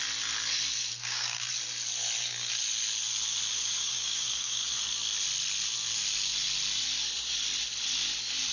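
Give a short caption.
Sandpaper rubbing back and forth on the small electric fan motor's metal shaft to smooth down a jagged spot: a scratchy hiss that rises and falls with the strokes, over a steady low hum.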